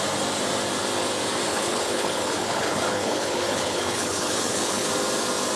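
Wood-Mizer LT70 sawmill's band blade sawing a board off a walnut cant: a steady sawing noise over the even running of the mill's diesel engine.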